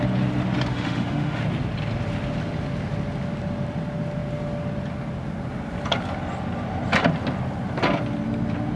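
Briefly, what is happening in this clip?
Kubota mini excavator's diesel engine running steadily under load while digging, with repeated sharp clanks and knocks as the steel bucket strikes and scrapes through soil and rubble.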